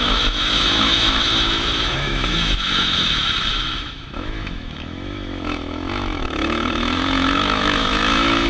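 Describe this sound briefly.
Kawasaki KX450F four-stroke single-cylinder motocross engine being ridden hard, revving up and backing off over and over as the rider shifts through the gears and brakes into corners, with a few short knocks from the bike over the track.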